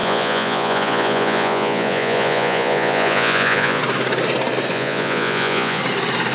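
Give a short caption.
Westland Sea King search-and-rescue helicopter approaching, its rotor and engine noise growing steadily louder.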